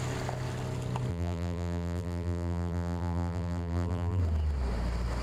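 Toyota Hilux pickup's engine running steadily as it wades through water, with water rushing and splashing around the truck. The engine note drops to a lower pitch about four seconds in.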